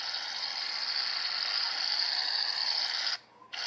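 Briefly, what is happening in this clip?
Aerosol can of Barbasol shaving cream spraying foam.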